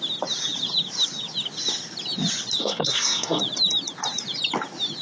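Young chickens peeping over and over in short, high, falling notes, with a sharp click about three seconds in.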